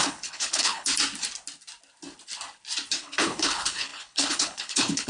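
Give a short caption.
Two dogs play-fighting on a wooden floor: scuffling and clicking of claws in short, irregular bursts with brief pauses, with occasional soft dog whines.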